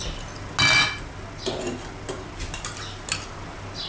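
Metal kitchen utensils clinking against a glass mixing bowl: one loud, ringing clink about half a second in, then a few lighter taps.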